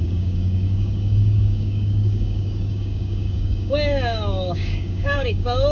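Steady low rumble of a motor vehicle heard from inside its cab, its engine running. A person's voice makes brief drawn-out wordless sounds from about three and a half seconds in.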